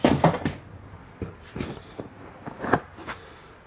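Hands rummaging through a cardboard shipping box of packed parts: a scatter of light knocks, taps and rustles as the parts and packaging are handled.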